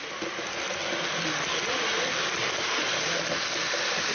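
HO-scale model electric train running along the layout track: a steady running noise of its motor and wheels on the rails.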